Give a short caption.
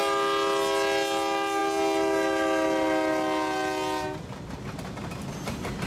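Freight cars rolling past, steel wheels rumbling and clicking over the rail joints.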